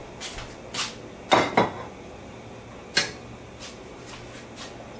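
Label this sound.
water tap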